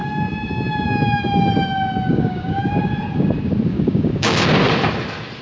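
A warning siren wails with a slowly rising and falling tone, then stops. About a second later, demolition blasting charges go off in one loud explosion that booms and dies away over about a second.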